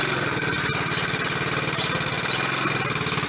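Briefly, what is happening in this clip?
Small quad bike (ATV) engine idling steadily.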